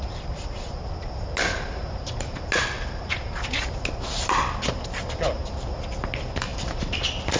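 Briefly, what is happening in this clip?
Pickleball rally.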